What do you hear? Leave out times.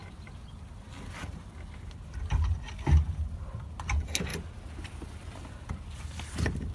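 Scattered light metallic clicks and clunks of brake parts being handled and fitted at a car's bare wheel hub and brake disc.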